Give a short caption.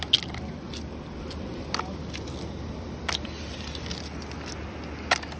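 Mussel shells being handled and sorted, clicking and cracking against one another in scattered sharp clicks.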